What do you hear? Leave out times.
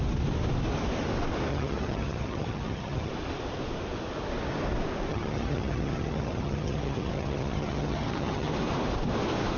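Small waves breaking and washing up onto a coral-sand beach.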